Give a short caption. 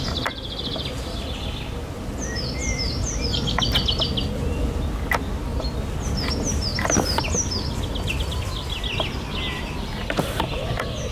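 Songbirds singing.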